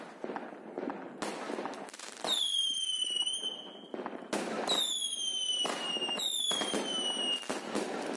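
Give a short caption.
Fireworks going off in quick succession: a dense run of pops and crackles from launched comets and bursting shells.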